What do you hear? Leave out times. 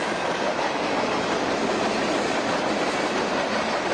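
Freight cars, covered hoppers and boxcars, rolling past at steady speed: a continuous rumble of steel wheels on rail with rhythmic clickety-clack as the wheelsets pass over the rail, and a faint high wheel squeal at times.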